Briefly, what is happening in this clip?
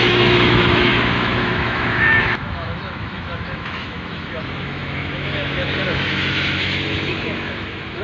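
Road traffic passing close by, swelling and fading.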